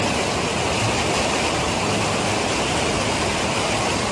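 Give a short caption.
A river running a little high rushes steadily as a dense hiss, with wind buffeting the microphone.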